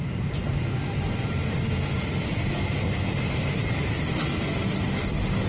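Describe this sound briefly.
Steady rush and hum of an airliner cabin's ventilation at the gate, broken by a few sharp clicks.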